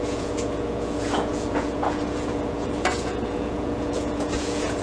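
Paper sheets being handled and laid into a metal baking pan of Kool-Aid dye, with a few light clicks and knocks against the pan, the sharpest about two and a half seconds in, and some rustling near the end. A steady low hum runs underneath.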